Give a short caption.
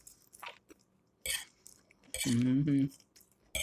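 Metal fork clinking against a glass plate while eating salad.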